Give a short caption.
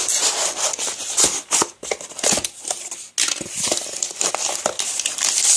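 Cardboard shipping box being handled and opened by hand: irregular crinkling, rustling and tearing of cardboard and paper.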